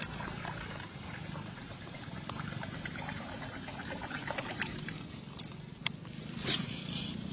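Handmade jump-frog lure being twitched across a river surface and reeled in: faint small splashes and ticks over a low steady whir, with a sharp click about two thirds of the way through and a brighter splash just after.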